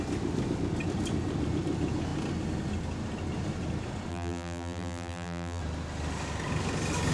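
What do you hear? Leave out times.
Inside a single-deck bus on the move: the engine runs with a steady low drone, and loose parts and interior fittings rattle throughout.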